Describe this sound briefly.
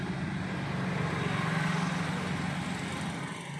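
A motor vehicle's engine running as it passes.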